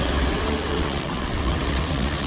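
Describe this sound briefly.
Heavy truck's diesel engine labouring in low gear as the truck pulls a tanker around a steep hairpin, its engine note steady and low with pitch changes several times as it works through the bend.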